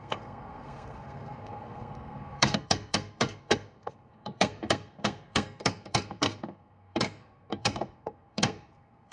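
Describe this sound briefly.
Hammer striking a drive pin punch to knock the ground-flush steel hinge pin out of a Toyota Tundra door hinge.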